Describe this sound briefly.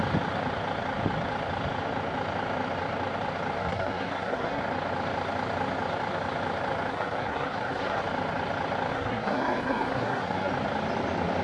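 Diesel engines of a Hitachi Zaxis 170W wheeled excavator and a Mercedes Actros dump truck running steadily.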